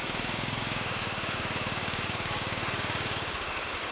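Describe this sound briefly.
Steady outdoor background noise with a low engine hum that comes and goes.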